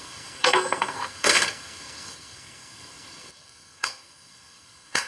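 Coins tossed into a shrine offering box, clinking and rattling with a short metallic ring twice, about half a second in and again just after. Near the end come two single sharp cracks about a second apart.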